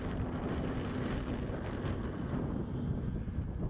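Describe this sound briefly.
Heavy wind buffeting the microphone, with the steady hum of a model aircraft's motor and propeller under power during its takeoff run.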